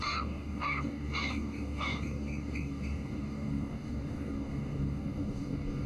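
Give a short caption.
Crow cawing.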